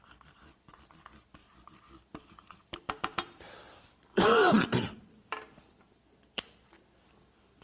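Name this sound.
cough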